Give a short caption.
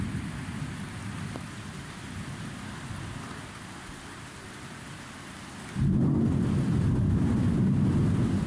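Thunderstorm: steady rain falling throughout, with thunder rumbling.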